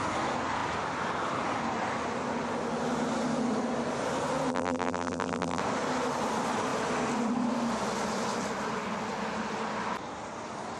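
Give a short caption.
Traffic on a wet dual carriageway: army trucks, lorries and cars passing in a steady stream, with tyre hiss and engine tones that drop in pitch as each heavy vehicle goes by.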